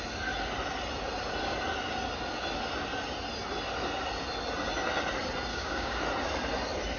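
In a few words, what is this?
train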